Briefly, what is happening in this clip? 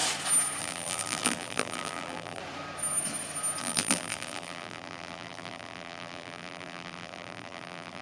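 Diesel engine of a wheeled scrap-yard material handler with a grapple running steadily.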